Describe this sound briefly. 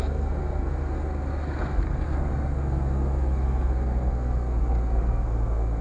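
Car driving, its engine and tyre noise heard from inside the cabin as a steady low rumble.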